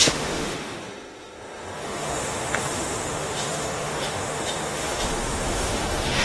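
After about a second of near silence, faint crickets chirping over a steady high hiss, with a few short, separate chirps in the middle.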